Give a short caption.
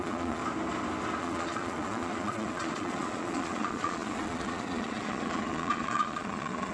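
Dry garlic peeling machine running steadily: an even machine hum with a band of whirring tones, a light hiss and faint scattered ticks.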